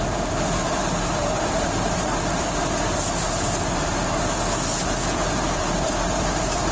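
Steady road traffic noise with a constant low rumble.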